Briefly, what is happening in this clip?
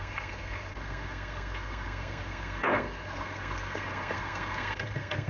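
Liquid poured from a metal tin into a plastic mixing cup while 2K clear coat and hardener are mixed.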